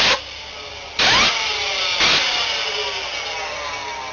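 Short blasts of compressed air from a blow gun spin up a small centrifugal blower motor. The motor then coasts down with a whine that falls steadily in pitch. Its bearings sound worn, "a bit sad".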